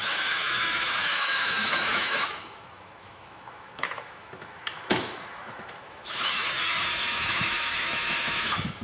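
Cordless drill-driver running twice, for about two and a half seconds each time, with a high motor whine, backing out two 8mm screws. A short knock falls between the two runs.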